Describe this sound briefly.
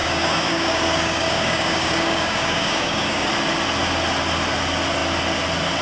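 Heavy engine running steadily, a constant loud drone with a strong low hum and a few steady tones over it.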